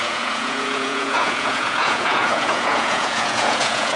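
Sumitomo amphibious excavator running steadily, with a series of about six sharp knocks starting about one and a half seconds in.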